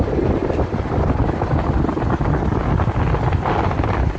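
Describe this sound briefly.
Wind buffeting a microphone held out the window of a vehicle driving along a dirt road, over the rumble of the moving vehicle.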